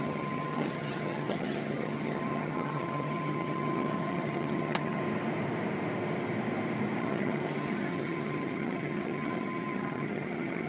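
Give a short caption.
Automated tunnel car wash machinery running: a steady mechanical din of motors, pumps and spraying water as cloth curtains and brushes work over a car, with a thin whine that comes and goes.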